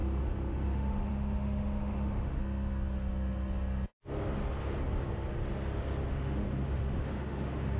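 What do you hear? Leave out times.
Outboard motor of a panga running steadily at speed, a constant engine drone over water and wind noise.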